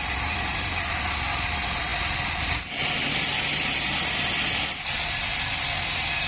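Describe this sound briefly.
Pandan Taiwan Bandsaw36 band sawmill running as its blade cuts lengthwise through a young sengon log: a steady high cutting noise over the low hum of the machine, breaking off briefly several times.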